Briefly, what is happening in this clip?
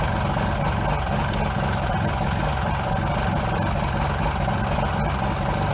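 Mercury outboard motor running steadily at a slightly raised idle, warming up on its first cold start after sitting all winter.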